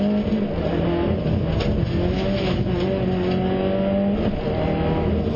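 Subaru Impreza STI rally car's turbocharged flat-four engine running hard, heard from inside the cabin; the pitch climbs through a gear and drops at a gear change a little before the end.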